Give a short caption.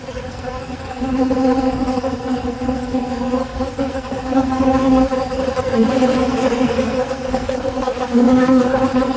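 Honeybees buzzing as they forage for pollen.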